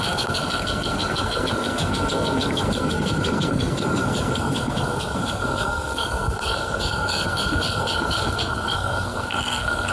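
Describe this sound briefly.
Small live steam garden-railway locomotive running slowly, with a fast, even exhaust beat over a steady hiss and a couple of sharp clicks from the running gear and track.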